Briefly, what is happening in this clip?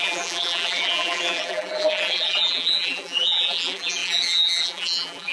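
Many small birds chirping and calling, a busy stream of short high chirps that overlap and come at irregular intervals.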